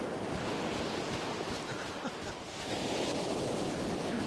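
Ocean surf breaking and washing up the sand, growing louder a little past halfway through, with wind buffeting the microphone.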